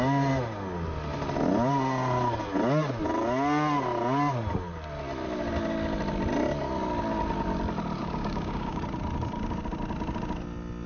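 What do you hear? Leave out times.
Motocross bike engine revving up and down again and again as it is ridden, a dozen or so rises and falls in pitch.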